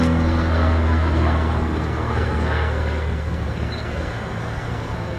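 Small propeller-driven aerobatic plane's engine running, its pitched drone fading steadily as the plane dives away into the distance, leaving a low hum.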